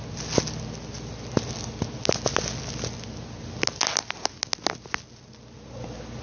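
Handling noise from a phone camera being moved: a scatter of sharp clicks and taps, with a quick run of them about three and a half to five seconds in.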